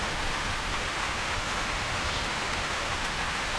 Zmeyovo, Bulgaria - Rain in the village of Zmeyovo
A short rain shower in the quiet village of Zmeyovo. Recorded with a Zoom H6 with the X/Z microphone.
Бългaрия, 25 May 2021